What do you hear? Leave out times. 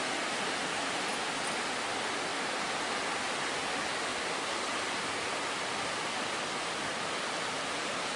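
Atlantic Ocean surf breaking on a sandy beach: a steady, unbroken rush of waves with no separate crashes standing out.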